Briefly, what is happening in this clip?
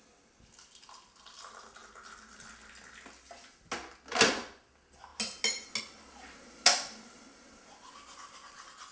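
Kitchen handling sounds: a spoon clinking against a mug and crockery knocked down on the counter, as about a dozen separate sharp clinks and knocks with short pauses between them.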